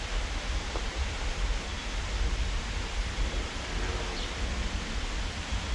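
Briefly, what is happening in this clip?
Steady hiss of rain falling outdoors, with wind rumbling on the microphone.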